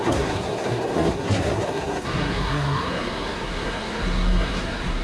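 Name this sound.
garage door opener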